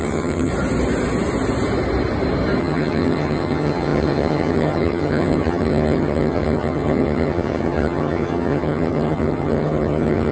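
Electric passenger trains running through an underground station: a steady rumble that builds slightly, with a faint hum in it later on, and a high hiss that cuts off about one and a half seconds in.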